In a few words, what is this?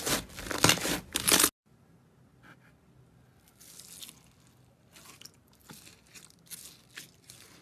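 slime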